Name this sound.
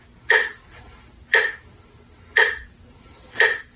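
metronome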